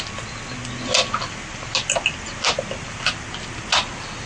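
Close-miked chewing of a soft fruit milk pudding: a string of sharp, wet mouth clicks and smacks, about eight of them at irregular intervals.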